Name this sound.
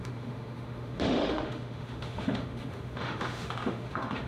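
footsteps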